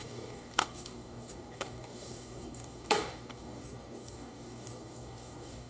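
Clicks and taps from a plastic garlic powder shaker being handled over a bowl: three sharp clicks about a second apart, the last and loudest about two and a half seconds in, with a few fainter ticks, over a low steady hum.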